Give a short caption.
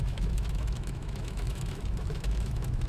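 Heavy rain falling on a car's windscreen and body, heard from inside the cabin, with many fine drop impacts. Under it runs the steady low rumble of the car driving on a wet, flooded road.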